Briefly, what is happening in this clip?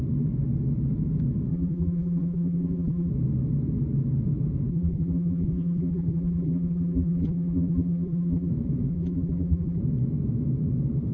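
Steady, loud low rumble of an Airbus A330-300's engines and airflow heard inside the cabin over the wing during the climb after takeoff.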